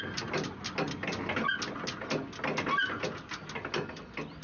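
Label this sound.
crossing horn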